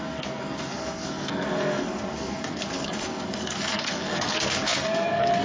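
Inside a moving Bogdan trolleybus: the electric drive whines at a steady pitch that rises slightly near the end, over running noise, with a burst of rattling and clicking about three and a half to four and a half seconds in.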